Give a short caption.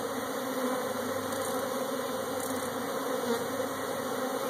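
Honey bees from a cut-out colony buzzing around an open hive in a steady low hum, with a few faint knocks as comb and frames are handled.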